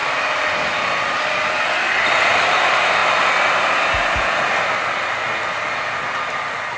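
Pierce tractor-drawn aerial ladder truck with a Detroit Diesel DD13 engine driving past: a steady rush of engine and tyre noise that swells about two seconds in and fades out near the end.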